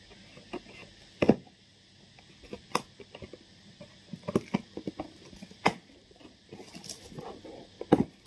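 Scissors snipping and cutting into a cardboard parcel, with handling and rustling of the box: a series of irregular sharp clicks, the loudest about one and a half seconds in and near the end.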